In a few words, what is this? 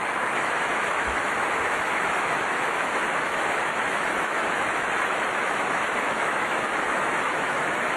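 applause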